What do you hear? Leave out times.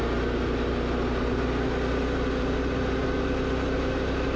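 Motorcycle engine running steadily under way.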